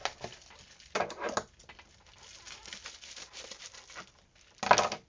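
Skincare containers and their packaging being handled: rustling and faint small clicks. There are two short rustles about a second in, then a run of faint ticks, and a louder rustle near the end.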